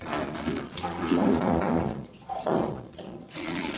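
Water poured into a PVC sanitary drain line, splashing and gurgling in a few bursts as the pipe is topped up for a water-fill leak test.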